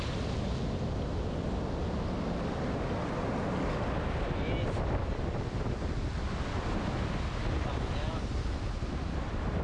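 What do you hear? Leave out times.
Shallow surf washing up and over the sand, rising and falling as each wave comes in, with wind buffeting the microphone in a steady low rumble.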